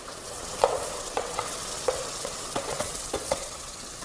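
Hot oil with sautéed onion and garlic sizzling in a metal pot as pumpkin purée is poured in, then stirred with a metal spoon that clinks sharply against the pot about eight times.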